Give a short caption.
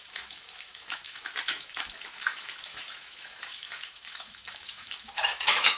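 Fish pieces frying in oil in a pan, a steady sizzle full of small crackles and pops, with a few louder clatters in between.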